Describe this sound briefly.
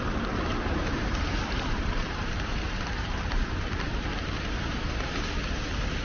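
Rainy city-street ambience.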